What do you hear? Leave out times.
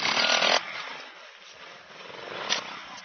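Scorpa 4-Tricks trials motorcycle engine revving in short bursts.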